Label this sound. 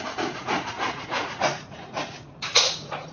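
hand tool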